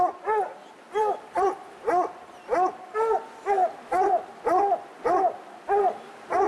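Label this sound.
dog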